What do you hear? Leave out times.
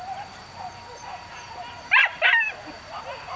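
Hunting dogs barking and yelping in short bursts.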